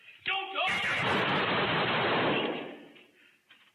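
Police rifle fired in a rapid string of shots, heard through a body-camera recording in a hotel hallway; the reports run together into about two seconds of loud noise that starts about a second in and fades away. A short shout-like sound comes just before the shots.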